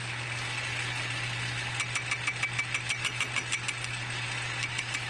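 Metal lathe running and facing a rough casting with a carbide-insert tool: a steady motor hum under the noise of the cut. From about two seconds in, a sharp tick repeats about six times a second.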